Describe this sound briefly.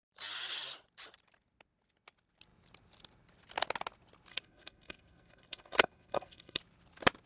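Scattered sharp clicks and knocks of hand tools and metal and plastic parts being handled.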